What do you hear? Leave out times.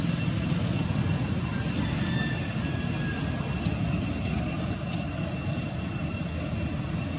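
Steady low rumbling background noise with a thin, constant high whine above it.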